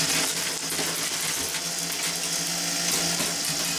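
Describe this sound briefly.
Meccano marble machine running: its metal crankshaft, pulleys and linkages clatter steadily while glass marbles click against one another and the metal track, over a steady low hum.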